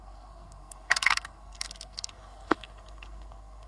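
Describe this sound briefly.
Fingers working through the wet flesh of an opened freshwater pearl mussel, with scattered short clicks and crackles.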